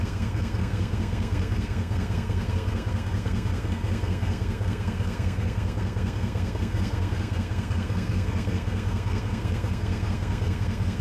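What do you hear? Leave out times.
1985 Ford Mustang GT's 5.0-litre V8 idling steadily through its stock exhaust during warm-up from a cold start after two months of standing, a slow, even rumble.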